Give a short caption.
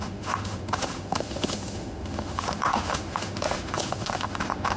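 Metal spoon stirring dry spice mix of chili flakes and ground spices in a plastic measuring jug.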